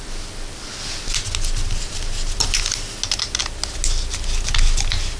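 Small metal kit parts clicking and ticking against needle-nose pliers and a precision screwdriver as a tiny machine screw is fitted through a small metal gear. The clicks are irregular and sharp, starting about a second in, over a low handling rumble.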